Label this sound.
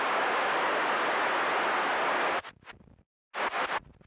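CB radio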